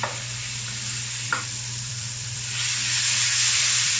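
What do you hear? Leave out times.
Onions, tomatoes and dried shrimp sizzling in a nonstick wok while a spatula stirs and scrapes them, with a few sharp taps of the spatula on the pan.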